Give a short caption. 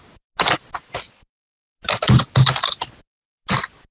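Computer keyboard keystrokes as code is typed: scattered single clicks and short quick runs of keys, with quiet gaps between them.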